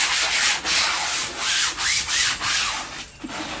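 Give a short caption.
120-grit sandpaper rubbed by hand over chalk-painted upholstery fabric on a chair seat, in rapid back-and-forth strokes with a few brief pauses.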